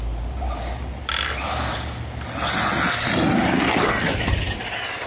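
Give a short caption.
Brushless electric Redcat MT10E 4x4 RC monster truck driving away across grass at full throttle.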